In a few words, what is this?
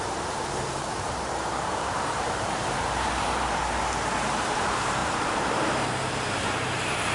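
engine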